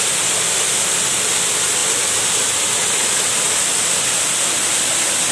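A small waterfall pouring into a river pool: a steady, unbroken rush of water.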